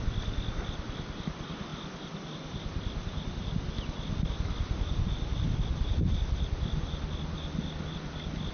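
Insects chirring steadily in the grass, a high, rapidly pulsing buzz, over a low rumble, with a few faint knocks about halfway through.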